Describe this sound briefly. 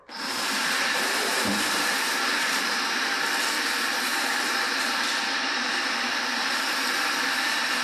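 Water turned on through a handheld shower sprayer, rinsing hair in a salon shampoo basin.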